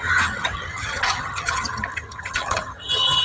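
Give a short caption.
Paper pages of printed study-material booklets being handled and flipped, a series of short rustles and light clicks.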